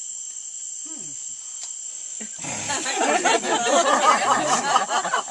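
Steady high-pitched insect drone in the background; about two and a half seconds in, several loud voices break in at once and overlap until the end.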